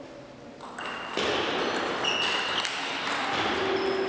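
Sneakers squeaking on the sports-hall floor in short high squeals as table tennis doubles players move, with light clicks of the ball. A louder broad rush of hall noise comes in about one and a half seconds in.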